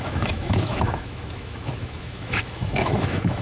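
A few light, scattered clicks and knocks of hands working a heater core hose clamp and hose loose at the heater core under the dashboard.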